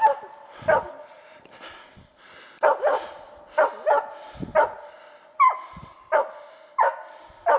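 Hunting laika barking repeatedly, about one bark a second with some barks coming in quick pairs, baying up at a spruce where game is thought to be treed.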